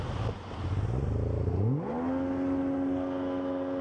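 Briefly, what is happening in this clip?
Outboard water-jet motor on a Fregat 480jet inflatable PVC boat running at steady high revs, with water rushing past the hull.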